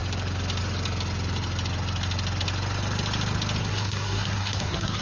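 Six-wheel ATV engine running steadily at low speed while towing a loaded trailer, a constant low drone.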